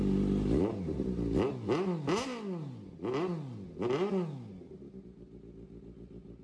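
Motorcycle engine idling, then revved in about six quick throttle blips, the pitch rising and falling with each. The sound then dies away and cuts off near the end.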